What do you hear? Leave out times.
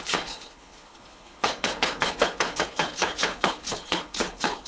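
Kitchen knife shredding cabbage on a plastic cutting board: rapid, even knocks of the blade on the board in three long runs with short pauses between.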